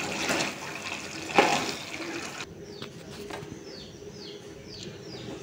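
A ladle stirs the thick kala chana curry in a steel pot, with one sharp knock about one and a half seconds in. After that it goes quieter, and a bird chirps several times in the background with short falling notes.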